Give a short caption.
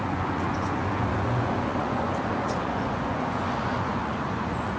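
SUV engine running at low speed while towing a small hut on a trailer across asphalt.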